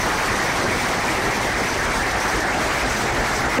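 A large audience applauding steadily. A man's voice starts just at the end.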